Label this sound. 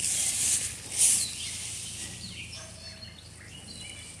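footsteps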